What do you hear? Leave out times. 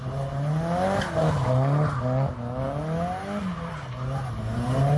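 A car engine revving hard up and down over and over.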